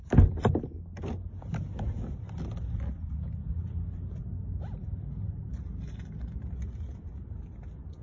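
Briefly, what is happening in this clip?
Getting out of a parked car.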